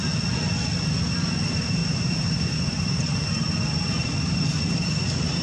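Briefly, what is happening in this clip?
Steady outdoor background: a continuous low rumble with a constant thin high whine above it, and no distinct events.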